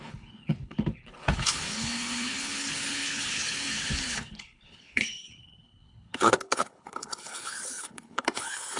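Cordless power driver backing screws out of a plastic jump-starter case. The motor runs with a steady whine for about three seconds, then comes a sharp knock and a string of short stop-start bursts near the end.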